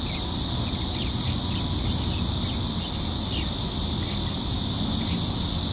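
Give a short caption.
Steady high, even hiss of an insect chorus, with short high chirps scattered throughout and a low rumble of wind on the microphone.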